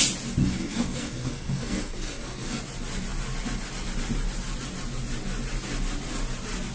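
A bare hand rubbing dry-erase marker writing off a whiteboard, a steady swishing rub. Two short sharp taps come right at the start.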